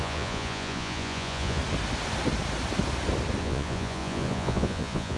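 Storm surf breaking and washing over a rocky shore, a steady heavy rush of water, with strong wind buffeting the microphone in gusty low rumbles.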